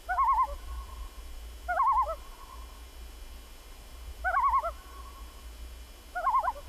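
A bird's wavering, quavering call, repeated four times at intervals of about two seconds, over a steady low hum.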